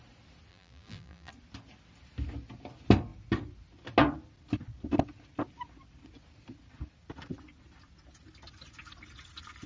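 A metal can of Gunk degreaser handled on a workbench with a few knocks and clunks, then the degreaser poured into an aluminium mess tin near the end, a faint trickle.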